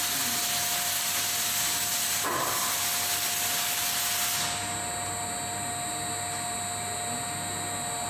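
Heckert 70.30 scissor lift table running, its drive making a steady whine over a hiss. There is a single clunk about two and a half seconds in, and the hiss falls away a little past halfway while the whine carries on.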